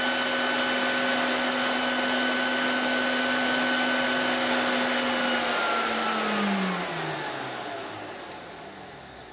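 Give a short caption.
Airway Model 55A vacuum cleaner motor powered up on a Variac.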